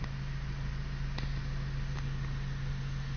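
Subaru car's engine running while the car reverses slowly, heard from inside the cabin: a steady low hum with a few faint clicks.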